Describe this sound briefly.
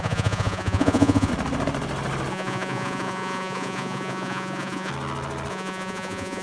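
Light crop-spraying helicopter flying low and close overhead: the rapid thudding of its rotor blades over a steady engine tone.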